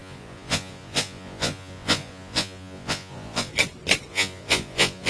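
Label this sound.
digging tool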